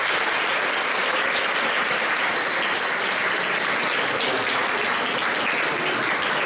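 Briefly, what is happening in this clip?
Crowd applauding steadily: many people clapping at once.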